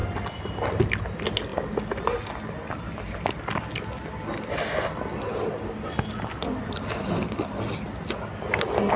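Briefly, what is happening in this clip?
A person eating instant noodles by hand, with chewing and mouth sounds and many small clicks of fingers against a steel plate.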